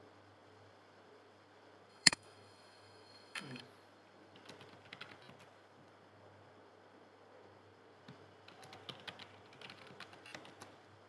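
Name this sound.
keyboard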